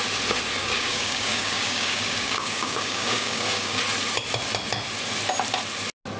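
Diced beef and onions sizzling as they fry in butter and oil in a pressure-cooker pot, stirred with a plastic spoon that scrapes and knocks against the pot several times. After a sudden break near the end, a quieter sizzle follows with a few sharp taps.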